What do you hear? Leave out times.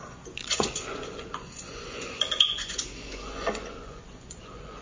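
Close-miked eating sounds.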